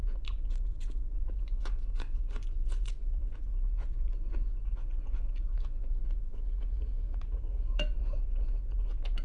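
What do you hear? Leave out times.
A person chewing and crunching food close to the microphone, with many small sharp mouth clicks, over a steady low hum.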